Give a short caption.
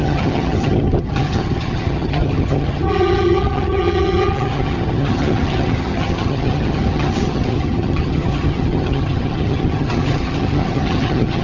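GE D10E-250 diesel locomotive running under way, a steady rumble of engine and wheels on rail.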